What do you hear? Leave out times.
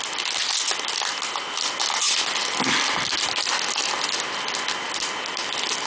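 Shiny trading-card pack wrapper crinkling and crackling in the hands as it is opened and handled, in quick irregular crackles.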